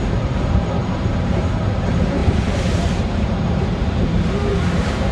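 Steady ship engine rumble mixed with wind and rushing water, heard on the deck of a vessel under way. The hiss of water swells about halfway through and again near the end.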